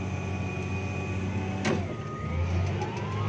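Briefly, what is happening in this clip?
Caterpillar 950G wheel loader's diesel engine working under load in the cab, its pitch rising and falling as it pushes coal, with a high whine that dips and returns. Five sharp knocks are spread through it.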